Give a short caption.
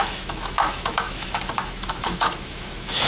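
Typing on a computer keyboard: faint, irregular key clicks, a few a little louder than the rest.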